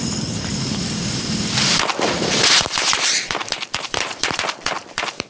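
A string of small red firecrackers going off. About two seconds in there is a first bang, then a rapid, irregular run of sharp cracks for about three seconds, ending near the end.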